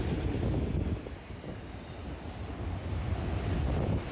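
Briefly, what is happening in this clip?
Freight train of autorack cars rolling past: a steady rumble of steel wheels on rail.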